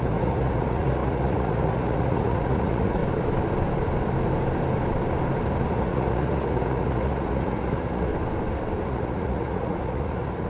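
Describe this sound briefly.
Mercedes Sprinter 319 CDI's 3.0 V6 diesel heard from inside the cab, pulling hard at high speed around 150–160 km/h.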